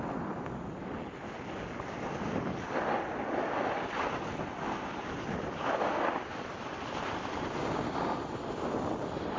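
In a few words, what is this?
wind noise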